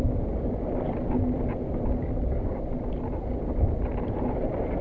Jūrmala, Latvia, under the roots
stong wind at the sea. hydrophone is burried under the rooths of grass ans amall trees, additional geophone is sticked in sand
Vidzeme, Latvija, 21 July